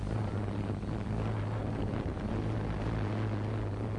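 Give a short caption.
Multirotor camera drone's motors and propellers humming steadily, heard from the drone's own microphone.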